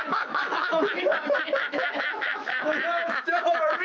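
A man laughing hard, in quick repeated chuckles that break up his singing.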